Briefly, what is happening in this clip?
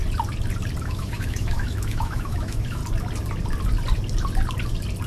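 Many small scattered drips and pops, some with short rising blips, over a steady low hum.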